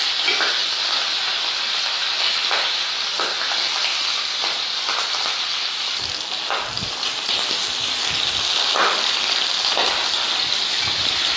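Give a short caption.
Marinated pork frying in hot oil in a non-stick frying pan.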